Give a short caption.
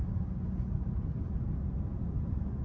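Freight train of coal hopper cars rolling past: a steady low rumble of wheels on the rails.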